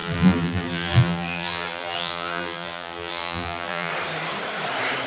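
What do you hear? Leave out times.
Radio-controlled 2wd off-road buggies running on a carpet track, their electric motors whining in short rising and falling glides as they speed up and slow down.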